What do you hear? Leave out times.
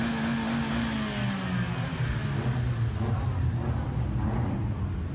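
A car engine with a loud exhaust held at high revs while the car spins in the dirt.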